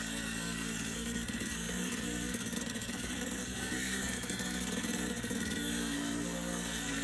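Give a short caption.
Small birds chirping, with a few brief gaps.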